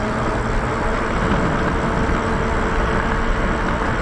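Steady wind and road noise from riding a Lyric Graffiti electric bike along pavement, with a faint steady hum under it.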